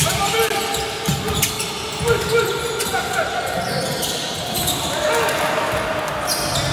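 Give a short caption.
A basketball being dribbled on a hardwood court during play, with voices calling out in a sports hall.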